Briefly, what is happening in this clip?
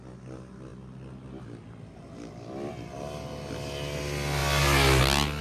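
Motorcycle engines running loud and passing close by, with engine pitch shifting as the riders ride around.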